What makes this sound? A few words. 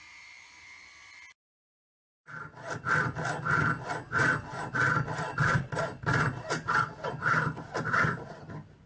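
jeweller's saw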